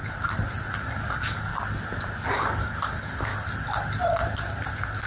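Boston terrier puppy licking and nibbling a chocolate-dipped ice cream cone: faint, irregular wet mouth clicks and small crunches.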